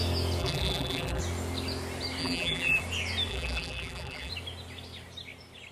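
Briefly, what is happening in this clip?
Birds chirping in many quick, repeated notes over a steady low hum. The whole sound fades out gradually.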